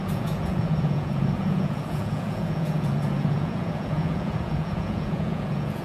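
Steady low machine-like hum and rumble, with a few faint light ticks.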